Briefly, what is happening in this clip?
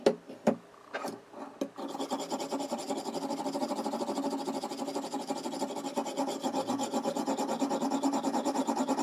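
Oil whetstone on a Toohr guided sharpening system scraping along a kitchen knife's steel edge, a steady rasping sound.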